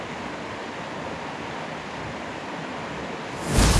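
Steady rushing of a river's current flowing over rocks. Near the end, a brief, loud burst of rushing noise cuts in for about half a second.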